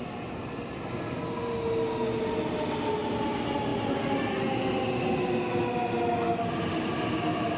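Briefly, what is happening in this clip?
Meitetsu 9500 series electric train pulling in and braking, its inverter-driven traction motors whining in several tones that fall steadily in pitch as it slows, over the rumble of wheels on rail.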